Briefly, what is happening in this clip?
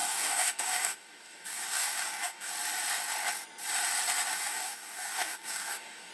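Turning gouge cutting the outside of a spinning red cedar blank on a wood lathe, shaping it from a cylinder toward a vase: a steady hissing scrape of the cut, broken by many brief gaps between passes.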